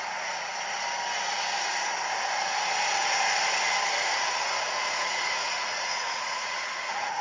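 Go-karts running on a track: a steady engine whine over a hiss of noise, its pitch drifting slightly up and down.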